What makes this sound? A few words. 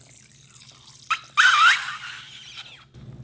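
pouring water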